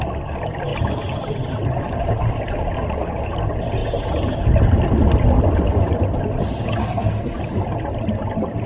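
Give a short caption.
Scuba regulator breathing underwater.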